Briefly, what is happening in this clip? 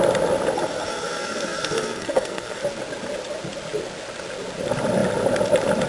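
Scuba diver breathing through a regulator underwater.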